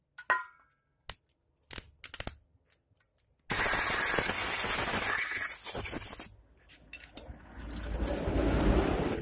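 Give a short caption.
Hissing spray cleaning out a motorcycle carburetor's holes and passages.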